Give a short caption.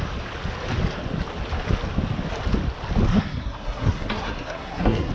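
Strong, gusty wind buffeting the microphone: a heavy rumbling noise that swells and dips from gust to gust.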